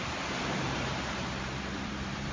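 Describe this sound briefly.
Ocean surf breaking and washing up the beach, with gusts of wind on the microphone. Underneath runs a faint low bass line of stepping notes.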